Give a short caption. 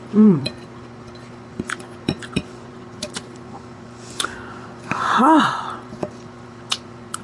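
Close-up chewing of crunchy salad lettuce, with wet mouth clicks and the fork tapping a glass plate.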